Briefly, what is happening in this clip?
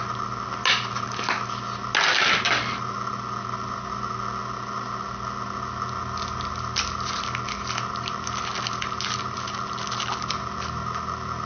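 Paper and card packaging of a battery blister card being torn and peeled open, with scattered crackles and clicks of paper and plastic.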